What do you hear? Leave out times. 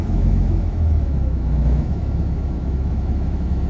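Volvo B7RLE bus's D7C six-cylinder diesel heard from inside the saloon, running with a deep, steady rumble through a blown exhaust.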